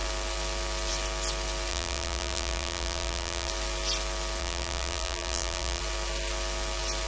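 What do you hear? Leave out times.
Steady electrical mains hum and buzz over hiss in the recording, a stack of even tones that never changes, with a few faint ticks.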